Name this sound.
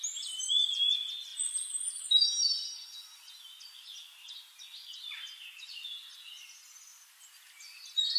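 bird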